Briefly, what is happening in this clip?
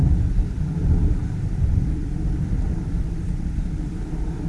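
Outdoor ambience dominated by a low, fluctuating rumble.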